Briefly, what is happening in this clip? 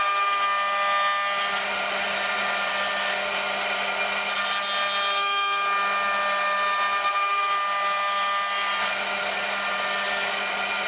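Multi-spindle 4-axis CNC wood router carving wooden blanks on rotary axes: high-speed spindles whining with steady tones over the rasp of the cutters in the wood.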